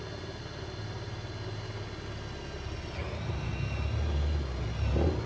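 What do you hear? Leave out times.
Cordless drill running steadily as its bit bores through a car's boot-lid panel.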